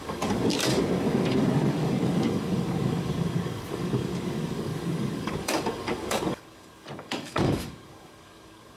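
A minivan's power sliding door closes on its own: its motor runs steadily for about seven seconds, with clicks as it starts and a latch clunk as it shuts near the end. After that come two short, sharp knocks.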